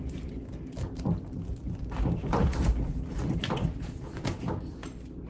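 A large kitchen knife sawing into a whole pineapple's tough rind and fibrous flesh: a series of short scraping strokes, about one or two a second.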